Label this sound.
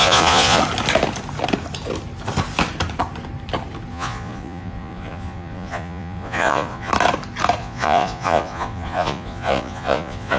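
dog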